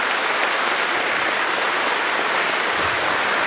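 Large audience applauding, a steady clatter of many hands clapping.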